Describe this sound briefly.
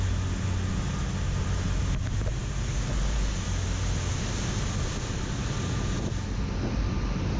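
Steady low drone of a catamaran car ferry's engines under way at speed, mixed with the rush of water from the wake and wind buffeting the microphone.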